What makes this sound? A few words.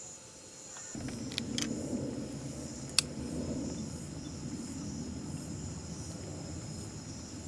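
camp ambience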